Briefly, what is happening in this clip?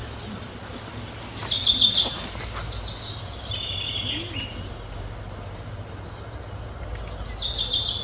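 Birds chirping and calling in short repeated phrases, busiest in the first two-thirds, over a steady low hum.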